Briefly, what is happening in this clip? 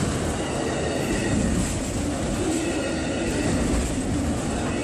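Amtrak Auto Train's Superliner passenger cars and autorack car carriers roll past close by, their wheels clicking in a steady rhythm over rail joints.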